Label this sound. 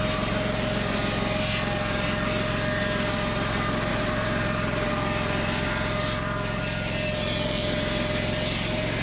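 portable sawmill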